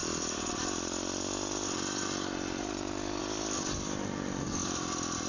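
A 2015 SSR 125 pit bike with a swapped-in Piranha 140cc single-cylinder four-stroke engine, running at steady cruising speed. Its pitch rises and dips slightly a few times.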